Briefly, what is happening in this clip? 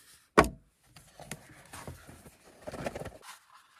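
Rustling and handling noises broken by several sharp thunks.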